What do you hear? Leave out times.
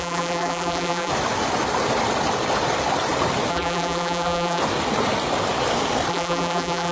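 Steady rush of flowing river water.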